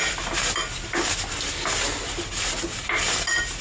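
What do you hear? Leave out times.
Rag rubbing and scrubbing a metal brake disc, a scratchy wiping sound broken by irregular light clinks and knocks of metal parts.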